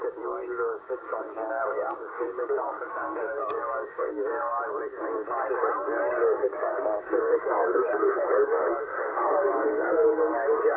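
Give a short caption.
Distant stations' voices coming in over a Yaesu transceiver's speaker on the 27 MHz CB band, in thin, narrow-band sideband radio audio. This is long-distance skip reception under strong band propagation.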